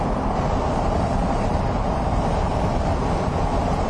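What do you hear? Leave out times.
Steady road and engine noise of a car driving at speed on a wet road.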